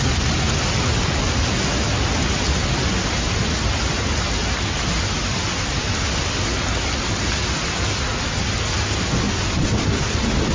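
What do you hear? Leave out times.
Steady rain with a continuous low rumble underneath.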